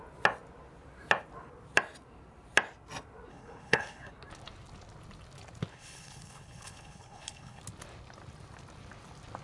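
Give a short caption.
Kitchen work sounds.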